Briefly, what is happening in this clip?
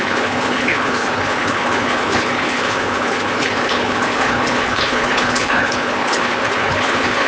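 Light rain falling steadily.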